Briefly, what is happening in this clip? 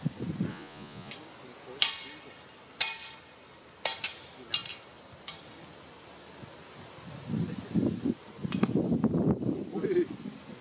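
Sword blades clashing during broadsword sparring: about ten sharp, ringing strikes at irregular intervals, some in quick pairs.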